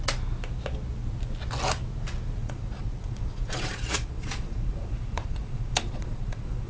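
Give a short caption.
Backing liner being peeled off double-sided adhesive tape stuck to card, in several short ripping pulls, with paper and card rustling and small taps between them.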